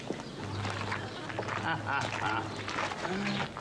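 Ducks quacking, a few short calls in quick succession from about halfway through, over a low steady hum.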